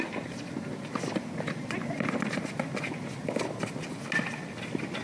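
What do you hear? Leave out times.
Tennis doubles rally on a hard court.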